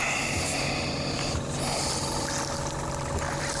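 A boat motor humming steadily, a low hum with a fainter, higher steady tone above it.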